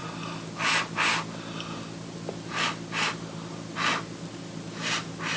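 Short puffs of breath blown onto wet acrylic pour paint, about seven quick puffs, mostly in pairs. The breath is pushing the poured paint outward across the canvas.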